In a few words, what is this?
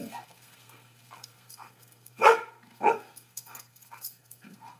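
dog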